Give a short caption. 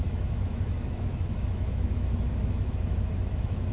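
Steady low rumble with an even hiss heard inside a semi-truck's cab: the idling truck engine and strong wind against the cab.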